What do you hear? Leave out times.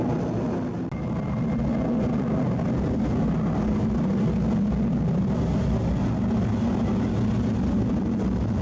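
Boeing 747-400 freighter's four jet engines at climb power just after takeoff: a steady low rumble as the aircraft climbs away.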